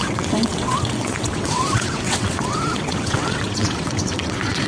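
Mallard ducklings peeping: a string of short, high, rising calls at irregular intervals, over small clicks and splashes of bills dabbling at the water's surface.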